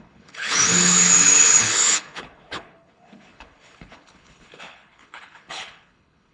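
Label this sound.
drill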